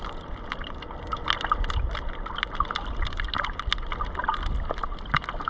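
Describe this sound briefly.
Shallow reef water heard with the microphone just under the surface: a steady muffled rushing and sloshing of water.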